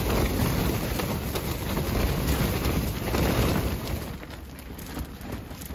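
Strong storm wind buffeting a tent, heard from inside: the fabric walls flapping and crackling under the gusts. The gust eases about halfway through.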